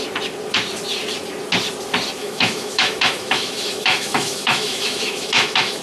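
Chalk writing on a chalkboard: a string of short, sharp taps and scrapes, irregular at about two or three a second, as letters and symbols are drawn.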